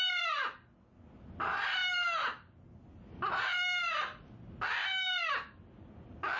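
A chicken gives five loud squawks, each under a second long and falling in pitch, spaced about a second and a half apart.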